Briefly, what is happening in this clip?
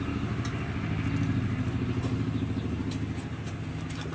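A small engine running steadily.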